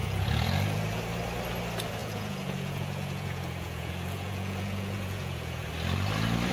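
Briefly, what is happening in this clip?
Lifted Toyota 4Runner's engine idling and revving in repeated rising bursts as it climbs a steep rock ledge.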